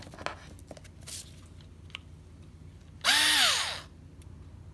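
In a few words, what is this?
cordless drill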